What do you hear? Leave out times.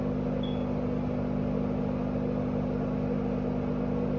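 Bathroom exhaust fan running: a steady motor hum with a few even low tones that does not change.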